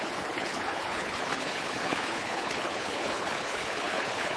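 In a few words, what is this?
ambient noise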